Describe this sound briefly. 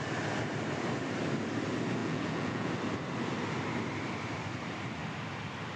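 Jetstar Airbus A320-family jet engines at takeoff power during the takeoff roll: a loud, steady rush with a faint high whine.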